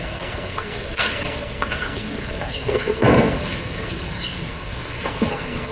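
Wood fire and roasting food popping and crackling in a wok on a clay stove: a few sharp pops, the loudest about three seconds in, over a steady high hiss.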